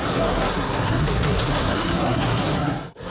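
Busy market hubbub: many overlapping voices, light clatter and a steady low rumble. The sound drops out for a moment near the end.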